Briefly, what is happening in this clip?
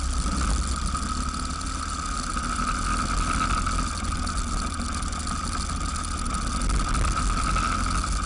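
Racing go-kart engine running at speed, a steady drone, with heavy wind rumble on an onboard camera microphone.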